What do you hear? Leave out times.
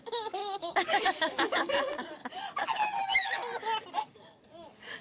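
A baby laughing in repeated bursts as it is lifted and swung up and down.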